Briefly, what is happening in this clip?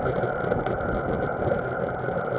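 Mountain bike ridden over a dirt singletrack, heard through the rider's camera.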